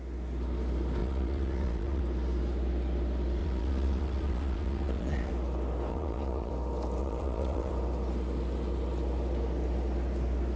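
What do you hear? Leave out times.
A fishing trawler's diesel engine running at a steady drone, with a few short knocks and clicks from the fish being handled and cut.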